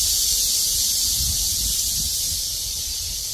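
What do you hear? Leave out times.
Cicadas calling in chorus.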